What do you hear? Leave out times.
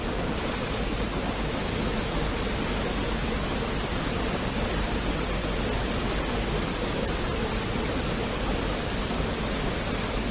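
Steady, even rushing noise like pink noise, unchanging throughout.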